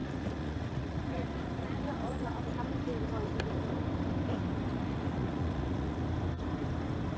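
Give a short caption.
Steady outdoor background din: a low, even rumble like distant road traffic, with faint indistinct voices.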